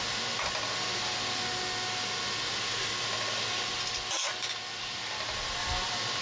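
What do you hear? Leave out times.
Steady hiss of workshop background noise with scattered light knocks and clicks from handling a motorcycle engine on steel jack stands.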